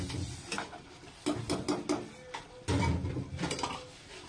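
Metal spatula stirring curry gravy in a non-stick pot: a string of scrapes, with clinks and knocks against the pot, the sharpest at the start and about three seconds in, over a faint sizzle.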